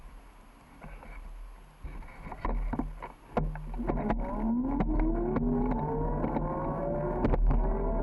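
A bike setting off: a few clicks and knocks, then a hum that rises slowly in pitch as it picks up speed, with wind rumbling on the microphone.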